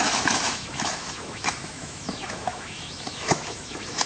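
A short rustle, then scattered footsteps and a few light knocks on a concrete floor.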